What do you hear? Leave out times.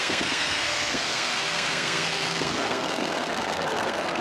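Fireworks crackling in a dense, continuous hiss like heavy rain, from masses of crackling stars and waterline fountains going off together.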